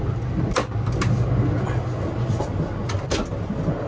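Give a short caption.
Steady low rumble and hum inside a Sunrise Izumo sleeper-train carriage. Over it come scattered clicks and knocks as the compartment door and its keypad lock are handled.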